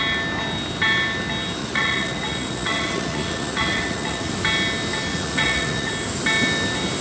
Poznan, city limits, close to Morasko Campus - fright train
a very long fright trains passing just in front of the mics. every passing car has slightly different characteristic of its rumble and wailing.